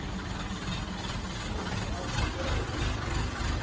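A mobile crane's engine running steadily with a low rumble while it holds a load on its hook.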